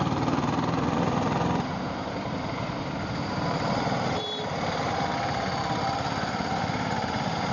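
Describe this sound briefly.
Small auto-rickshaw engines running steadily as passenger-laden three-wheelers labour round a sharp bend, mixed with the running of passing vehicles.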